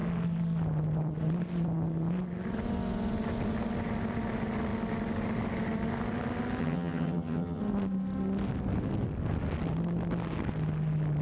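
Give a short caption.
DJI Phantom 1 quadcopter's motors and propellers humming, heard from the camera mounted on the drone. Several close hum tones drift up and down in pitch as the throttle changes while it flies.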